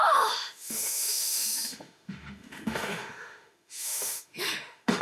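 Young voices making short, wordless vocal noises, with a steady breathy hiss lasting about a second from about a second in.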